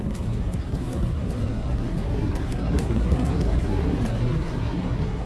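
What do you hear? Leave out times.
A dense, low rumbling noise with faint crackles follows the last hit of a dance-pop track.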